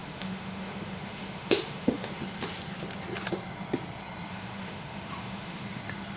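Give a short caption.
A baby's hands slapping and patting a hardwood floor while crawling.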